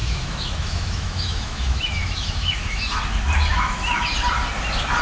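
Small birds chirping in short, scattered calls over a low steady outdoor rumble. The sound drops out briefly just before the end.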